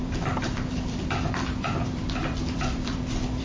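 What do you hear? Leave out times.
Peregrine falcon feeding on quail meat: irregular short sharp clicks and snaps of its beak tearing at the meat, over a steady low hum.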